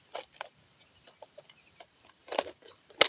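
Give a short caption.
Hand-handling of a fishing lure and its plastic tub: scattered small clicks and rustles.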